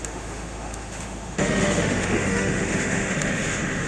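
Vehicle engine idling, heard as a steady low rumble. About one and a half seconds in, the sound jumps suddenly louder and fuller, as of an idling engine much closer by.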